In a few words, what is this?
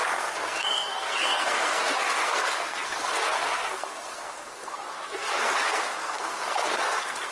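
water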